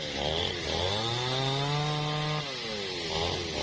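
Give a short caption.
New West 628 two-stroke chainsaw cutting through a felled angsana trunk.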